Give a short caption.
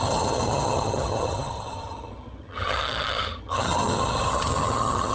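A man breathing loudly close to the microphone.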